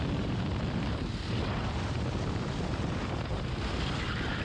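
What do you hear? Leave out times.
Rental go-kart engine running at racing speed, heard onboard as a loud, steady rush of engine and wind noise.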